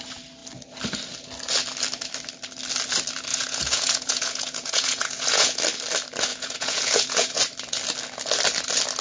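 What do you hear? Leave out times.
Clear plastic packaging crinkling and rustling as it is handled and opened: the wrapped strip of diamond-painting drill bags being unwrapped and turned over, with irregular crackles and brief tearing sounds throughout.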